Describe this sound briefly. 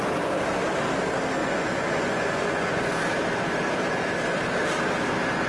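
Lagun FTV-4 knee mill's 4 HP variable-speed spindle head running steadily, with several humming tones that drift slightly in pitch.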